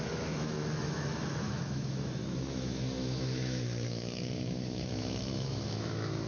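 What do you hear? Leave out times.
Small 50–90cc shifter quads racing around a dirt oval. Their engines rev up and down in repeated rising and falling sweeps as they accelerate out of the turns and back off into them.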